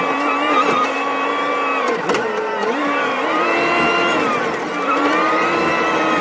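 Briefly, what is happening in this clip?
JCB Loadall telehandler engine running, heard inside the cab, its pitch rising and falling several times as the driver works the hydraulics to lift a stack of straw bales on the forks. A few sharp knocks sound along the way.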